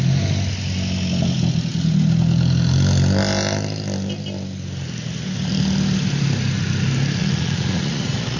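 Road traffic passing close by over the crossing: car and small pickup-truck engines, the loudest a close pass about three and a half seconds in, with motorcycle engines approaching near the end.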